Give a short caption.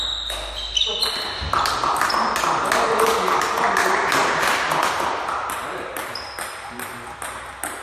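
Table tennis rallies.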